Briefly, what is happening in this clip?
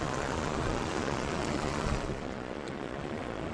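Fast mountain river rushing over rocks in white-water rapids close by: a steady, loud rush of water.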